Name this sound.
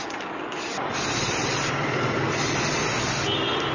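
spray can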